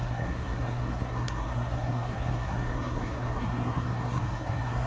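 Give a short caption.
Steady low hum and hiss with a thin, steady high-pitched whine over it, and a couple of faint ticks.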